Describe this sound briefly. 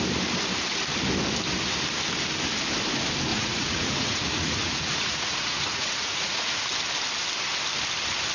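Heavy rain pouring steadily in a thunderstorm.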